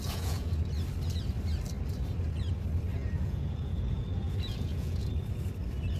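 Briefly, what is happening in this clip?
Dry crushed mud powder pouring from a hand into a basin: a soft hiss and patter of falling grains.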